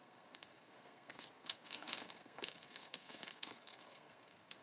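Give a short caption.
Tracing paper rustling and crinkling as it is handled, in irregular crackly bursts with quieter pauses between them.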